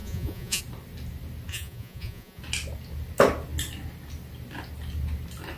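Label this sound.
cup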